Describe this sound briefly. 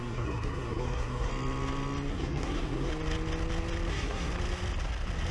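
Motorcycle running at road speed, with heavy wind rumble on the microphone over the engine.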